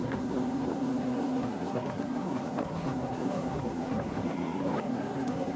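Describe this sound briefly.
A boat's engine running steadily at one pitch while under way, with irregular splashes of water against the hull.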